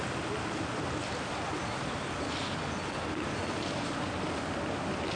Hofvijver, Den Haag Ice Skating